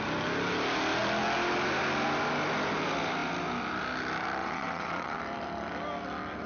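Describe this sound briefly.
Two drag-racing cars launching off the line and accelerating hard down the strip, their engines revving up through the gears.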